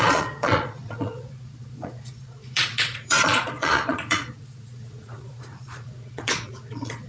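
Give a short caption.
Skincare bottles and jars being picked up and set down on a bathroom counter.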